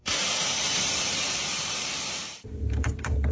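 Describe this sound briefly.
A string of close-miked Porsche Panamera Turbo detail sounds. First a steady electric motor hum at the rear spoiler.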